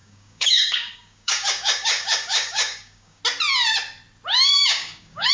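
Indian ringneck parakeet calling: a sharp falling squawk, then a rapid run of about seven short chattering notes, a falling call, and two arched calls that rise and fall near the end.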